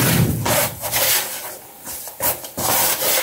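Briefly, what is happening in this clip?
A hand kneading flour into wet yeast dough in a plastic basin, making irregular soft rubbing and scraping sounds as the dough comes together.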